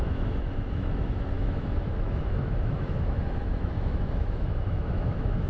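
Wind buffeting the microphone over the steady drone of a motorbike riding along at speed, engine and road noise blended into one unbroken rumble.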